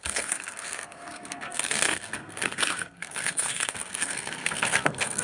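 Thin polythene wrapper and the sheets inside rustling in irregular handfuls as it is opened and pulled away from a pack of PVC print sheets.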